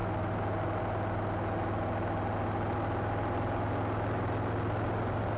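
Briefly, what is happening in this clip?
Motorcycle engine accelerating hard through three gears.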